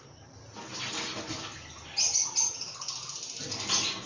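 Water being poured and splashing for a few seconds, with two short high chirps over it.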